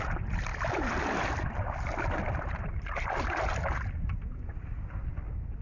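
Shallow water sloshing and splashing as a man wades and scoops shrimp out of a bamboo trap into a wicker basket, in two bursts about a second and a half and three seconds in. A low wind rumble on the microphone runs under it.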